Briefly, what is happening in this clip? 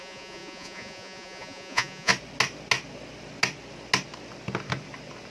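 Sharp knocks from striking the butt of a screwdriver used as a punch to drive a metal pin out of a Glock 18 airsoft pistol's slide.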